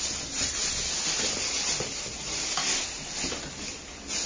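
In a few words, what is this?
plastic wrap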